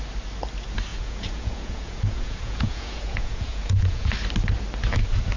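Keystrokes on a computer keyboard and mouse clicks. Scattered single clicks come first, then a quicker run of keystrokes about three and a half seconds in as a web address is typed.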